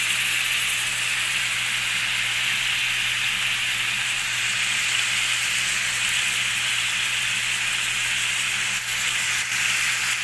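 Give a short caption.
Coated cutlets frying in oil in a ridged grill pan.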